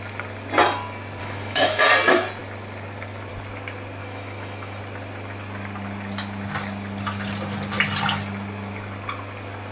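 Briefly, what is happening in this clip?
Chicken korma gravy simmering in a pan.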